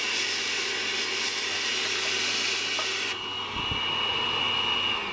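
Oster countertop blender running, blending a chicken marinade of onion, tomato, garlic, spices, oil and vinegar. About three seconds in, the full noise drops away and a high motor whine is left, which fades near the end.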